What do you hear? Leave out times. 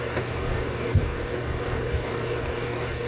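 An electric workshop machine motor running steadily with a low hum.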